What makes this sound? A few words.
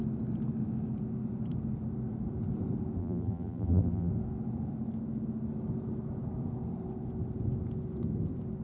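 engine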